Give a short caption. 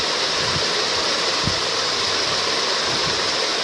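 Steady hiss of background noise.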